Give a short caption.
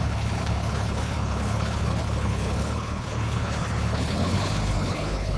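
Sonalika DI 47 RX tractor's diesel engine running steadily under load while it drives a Shaktiman rotavator tilling paddy stubble.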